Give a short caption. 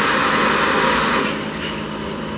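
Aquarium filter pump running with a steady low hum and the trickle of moving water.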